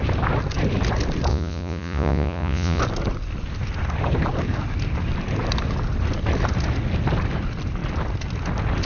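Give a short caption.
Wind buffeting the camera microphone over the rumble of a Commencal Meta V4 mountain bike descending a rough dirt trail at speed, with frequent short knocks and rattles from the bike as it goes over bumps.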